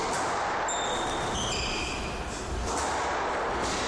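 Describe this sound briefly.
Squash being played: the ball knocking sharply off racquets and the court walls, with shoes squeaking on the wooden floor.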